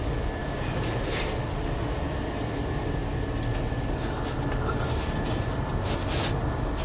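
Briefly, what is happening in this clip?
A machine running steadily: a low rumble with a thin, steady high whine over it, and a few light clicks and taps.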